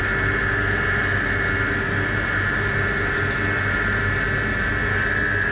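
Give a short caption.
Medium-speed wire EDM machine cutting a steel mould plate: a steady high whine from the wire drive over the hiss of milky coolant pouring onto the cut, with a low hum underneath.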